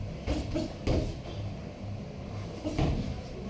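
Dull thuds of boxing sparring: gloved punches landing and feet moving on a hard floor, four sharp hits, the loudest about two and a half seconds in.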